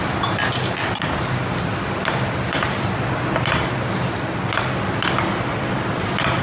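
Metal utensil knocking and scraping against a nonstick frying pan while tossing noodles: a quick cluster of ringing clinks about half a second in, then single knocks every second or so.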